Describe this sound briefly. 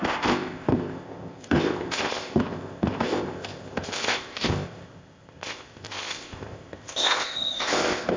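Fireworks going off in quick succession: a steady string of sharp bangs and crackles.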